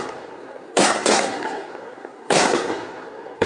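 Aerial fireworks bursting in the sky: a series of sharp bangs about a second or so apart, each followed by a fading crackle.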